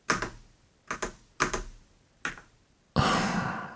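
A handful of faint, scattered computer keyboard keystrokes, then a breath let out as a sigh near the end.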